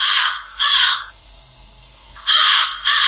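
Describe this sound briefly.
Crow cawing over and over, in runs of several caws with short pauses between them.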